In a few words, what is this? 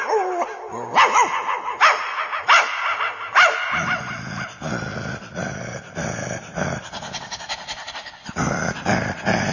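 dog barking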